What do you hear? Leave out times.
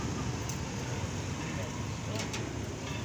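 Busy street ambience: a steady traffic rumble with indistinct voices in the background, and a few sharp clicks.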